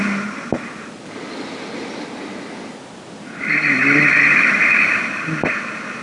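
A person's slow, deep breathing, heard faintly as a soft hiss: one breath trails off just after the start and another runs from about four to five and a half seconds in. A small click follows each breath.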